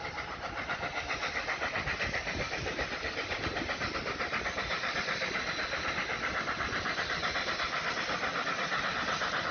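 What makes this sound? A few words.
steam train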